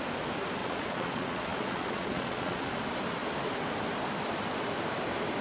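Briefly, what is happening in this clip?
Steady rush of water from a rocky mountain stream cascading over boulders and a waterfall pouring into a pool.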